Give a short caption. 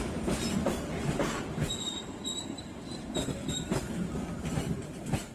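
Passenger train coaches rolling past, their wheels clacking over the rail joints.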